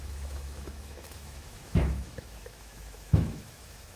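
Fish curry simmering in a large open wok, a steady bubbling hiss, broken by two loud thumps a second and a half apart near the middle.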